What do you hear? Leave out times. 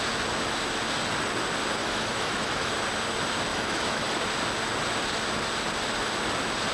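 Steady rush of wind over an onboard camera's microphone on a Bixler 2 RC foam plane in flight, with the steady hum of its electric motor and propeller underneath.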